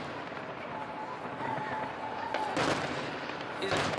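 Aerial fireworks going off: a single sharp bang nearly three seconds in, then a quick cluster of cracking reports just before the end, over a steady background rumble.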